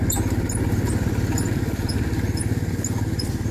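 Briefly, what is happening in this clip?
A small engine running steadily with a fast, even pulse, slowly fading. Faint short high chirps are scattered over it.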